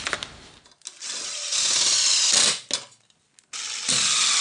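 A drill driving two 1.5-inch fine-thread pocket-hole screws into mahogany, one after the other. Each run is a steady motor whine that grows louder and ends in a short loud burst as the screw draws tight.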